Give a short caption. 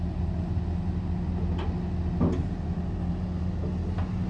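Komatsu PC170LC-11 hydraulic excavator running.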